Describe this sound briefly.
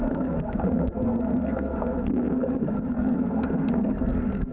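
Underwater sound picked up by a snorkeler's camera: a steady motor-like drone carried through the water, with many scattered faint clicks and crackles.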